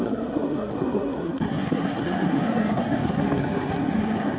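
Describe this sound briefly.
A steady low mechanical drone, like an engine running at a distance, with a few faint clicks.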